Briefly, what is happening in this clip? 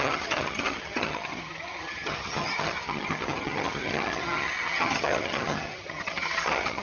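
Overlapping voices of spectators chattering and calling over radio-controlled banger cars racing, with scattered sharp knocks and clatters as the cars hit each other and the track barriers.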